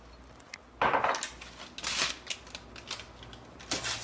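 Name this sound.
foil packet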